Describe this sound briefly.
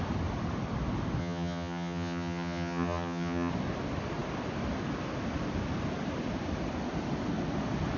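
Ocean surf breaking and washing up the shore: a steady, even rush of waves.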